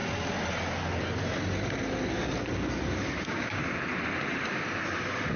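Steady road traffic noise from a street, with a few faint taps.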